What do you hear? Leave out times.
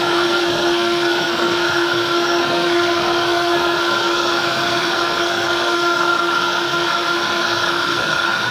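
CNC router spindles running at high speed with their bits carving a wooden door panel: a steady whine made of several held pitches over the hiss of the cutting.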